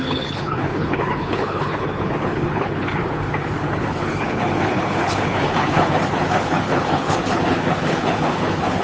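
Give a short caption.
Steam train on the move: New Hope and Ivyland 40, a 2-8-0 steam locomotive, and its coaches running, with a steady, even running noise.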